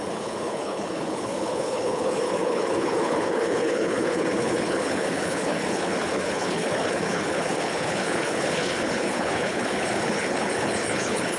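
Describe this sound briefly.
0 gauge model train running on the track.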